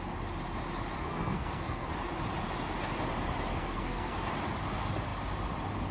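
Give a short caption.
CrossCountry Class 170 Turbostar diesel multiple unit running slowly through the station: a steady engine and wheel rumble that grows a little louder.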